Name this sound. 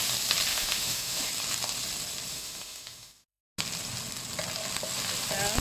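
frying food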